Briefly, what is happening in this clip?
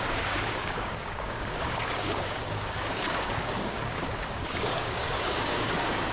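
Black Sea surf: waves breaking and washing onto the shore.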